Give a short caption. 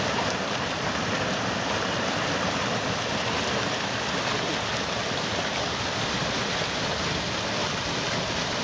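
Mountain creek rushing over boulders, with a small cascade pouring into a pool: a steady, even rush of splashing water.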